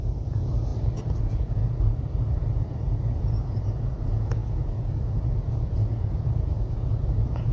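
A few faint clicks from wire connectors being handled and pushed onto a thermostat's terminals, over a low steady rumble.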